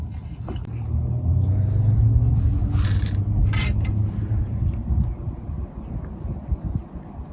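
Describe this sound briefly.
Outdoor ambience.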